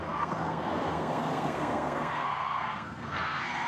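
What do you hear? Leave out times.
A sedan drifting at speed, its tires skidding and squealing on asphalt.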